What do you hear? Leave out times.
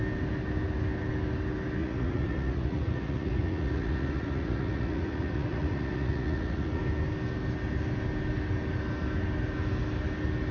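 Electric heat gun running steadily: a constant rush of blown air with a steady low hum and a fainter high whine from its fan motor. It is post-heating vinyl wrap film, holding it at a high temperature to lock the film into the curves so it doesn't lift.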